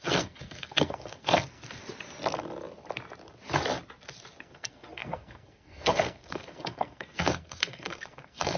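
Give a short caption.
Slime being kneaded and squeezed by hand in a bowl, giving a dense, irregular run of short wet squelches and clicky pops.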